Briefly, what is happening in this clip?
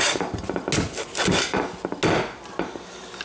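A fork repeatedly jabbed into raw sweet potatoes to poke holes before microwaving, its metal tines knocking and clicking against the plate beneath.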